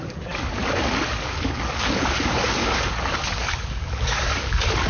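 Shallow water sloshing and splashing as a fine-mesh cloth net is dragged through it by two people wading, over a low rumble. A sharp splash or knock comes just before the end.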